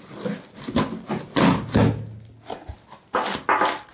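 A taped cardboard box being slit open with a knife and its flaps pulled back: several short, sharp cracks and rustles of cardboard and tape, the loudest about two seconds in.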